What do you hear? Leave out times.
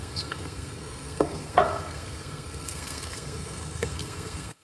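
Olive oil poured from a bottle into a nonstick frying pan: mostly quiet, with a few faint drips and light taps.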